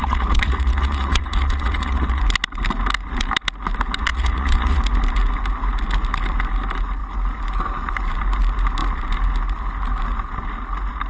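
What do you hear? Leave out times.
Mountain bike ridden along a dirt trail, heard through a GoPro action camera: a steady low wind rumble on the microphone with rattling and many clicks from bumps in the trail.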